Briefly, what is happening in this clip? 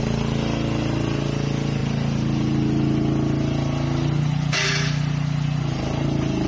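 Mini crawler excavator's engine running steadily, its note sagging and recovering again and again as the hydraulics load it while the boom, arm and tracks move.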